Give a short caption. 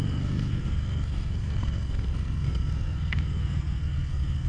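2013 Harley-Davidson V-Rod Muscle's liquid-cooled V-twin running under way.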